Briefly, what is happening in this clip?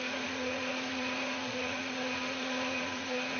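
CNC milling machine spindle running at speed, a steady whine made of several constant tones over an even hiss, while a small thread mill cuts a thread in a metal block.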